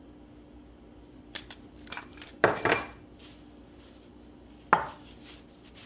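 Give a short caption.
Small ceramic dishes and a hand-held mesh strainer clinking and knocking as they are handled and set down on a wooden cutting board.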